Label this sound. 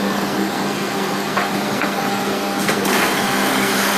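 drilling machine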